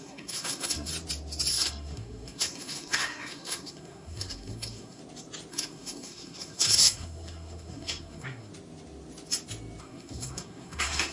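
Intermittent rubbing and rustling as green plastic plant tie tape is pulled off its roll and wrapped around a Monstera stem and a coconut-fibre moss pole, with leaves brushing; the sharpest scrape comes about six and a half seconds in.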